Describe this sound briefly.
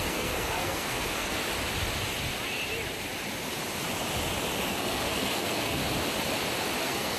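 Steady rushing noise of ocean surf and wind.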